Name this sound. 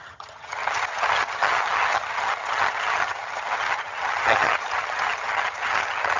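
applause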